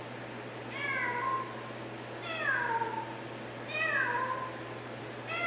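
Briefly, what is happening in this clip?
African grey parrot imitating a cat's meow: six meows in a row, each falling in pitch.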